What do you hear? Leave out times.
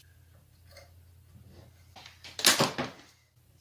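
Scattered clicks and knocks of hands setting up a desktop CNC router.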